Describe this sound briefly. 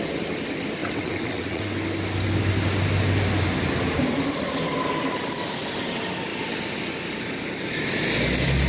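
Steady mechanical hum and vehicle noise, typical of an urban loading dock.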